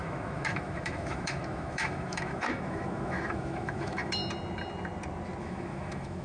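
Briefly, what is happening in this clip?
Metal clicks and clinks from a hand tool and drum brake hardware (shoes, springs, adjuster) being worked on a brake backing plate.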